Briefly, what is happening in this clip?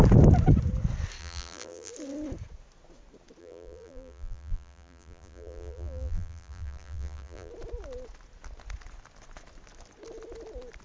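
Domestic pigeons cooing close by.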